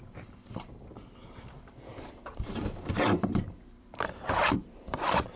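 Plastic shrink wrap being torn and peeled off a sealed box of trading cards: a run of short rasping tears starting a little over two seconds in, loudest near the end.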